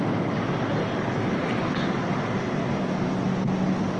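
Steady background noise with a faint low hum, and a couple of faint clicks about two seconds in and near the end.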